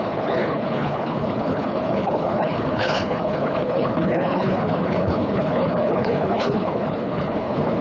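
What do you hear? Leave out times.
Steady background noise of a lecture-room recording.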